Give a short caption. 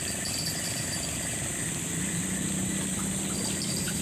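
A steady low engine drone.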